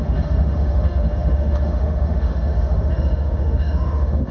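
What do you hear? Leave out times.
BNSF freight train's diesel locomotives approaching and passing, a heavy low engine rumble that grows louder as the lead units come alongside.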